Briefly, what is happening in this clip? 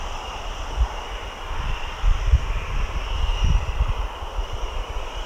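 Steam locomotive working hard at a distance.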